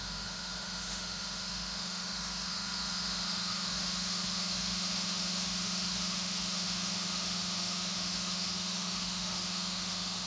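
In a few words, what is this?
electric hum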